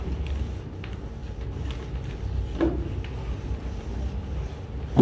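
Felt-tip marker drawing on flip-chart paper: faint short scratchy strokes, one after another, over a low steady room hum, with a brief louder sound near the end.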